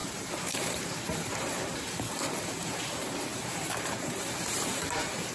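Black bubble wrap being handled and cut with scissors off a small cardboard box: quiet plastic crinkling with a few sharp crackles, the loudest about four and a half seconds in.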